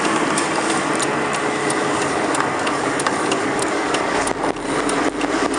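Steady wind and road noise of a moving car, heard at an open side window, with a few faint clicks scattered through it.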